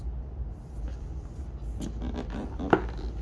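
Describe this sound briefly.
Cardboard laptop box and its packaging being handled and opened by hand.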